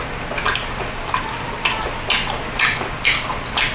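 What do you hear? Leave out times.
Chewing and lip-smacking of a person eating chicken liver adobo and rice by hand.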